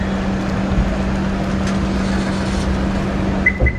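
Steady outdoor background noise with a constant low hum, then two short high beeps in quick succession and a brief knock near the end.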